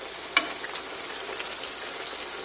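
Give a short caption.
Eggplant slices shallow-frying in oil in a skillet: a soft, steady sizzle dotted with small pops and crackles.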